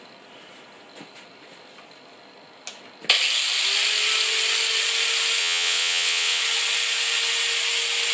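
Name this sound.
angle grinder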